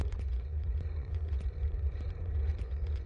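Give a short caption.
Wind buffeting the microphone of a bicycle-mounted GoPro while riding, a steady low rumble with road noise and small rattling clicks from the bike rolling over the asphalt path.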